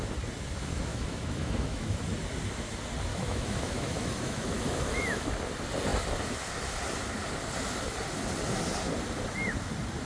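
Rough sea surf breaking and washing over a rocky shore, with strong gusty wind rumbling on the microphone.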